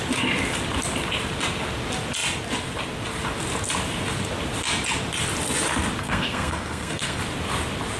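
Eating rice by hand from a banana leaf: fingers scraping and gathering rice on the leaf and mouth sounds of chewing, heard as irregular soft clicks, smacks and crackles, a few of them louder.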